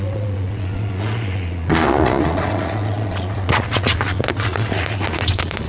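Sheet-metal cabinet door of a gas barbecue being opened: a sudden scraping burst about one and a half seconds in, then a run of light metallic clicks and taps as the door and panels are handled.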